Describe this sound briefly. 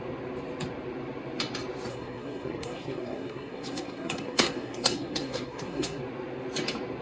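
Bicycle chain running over a large rear sprocket as the rear wheel is spun by a motor, a steady mechanical hum with a few sharp clicks from the chain and sprocket.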